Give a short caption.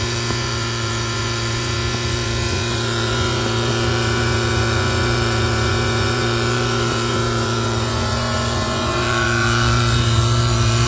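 Reciprocating compressor of a Goodman GSZ13 heat pump humming steadily through a defrost cycle.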